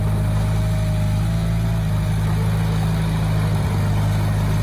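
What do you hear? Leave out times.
Heavy diesel engine of an earthmoving machine running steadily.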